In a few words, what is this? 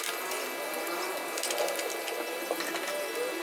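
battery cables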